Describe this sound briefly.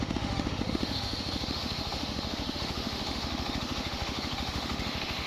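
Homemade engine-driven circular sawbench running and ripping mahogany, its engine heard as a steady rapid pulse, with a higher whine from the blade as it cuts.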